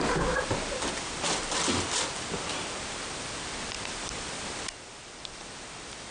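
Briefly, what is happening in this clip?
A cat jumping between furniture: a few thuds and knocks as it lands and scrabbles.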